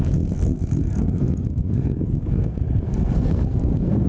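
Wind buffeting the microphone: a loud, ragged low rumble, with a few faint clicks over it.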